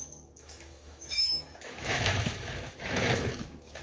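Hand-tool and parts handling while working on a motorcycle. There is a brief high-pitched ring about one and a half seconds in, then two longer scuffing, rustling sounds.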